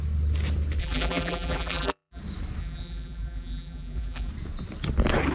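Steady high-pitched drone of summer insects, with nylon tent fabric rustling as it is handled near the end.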